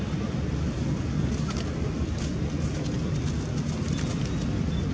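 Steady outdoor background rumble, with faint crackling rustles through the middle stretch.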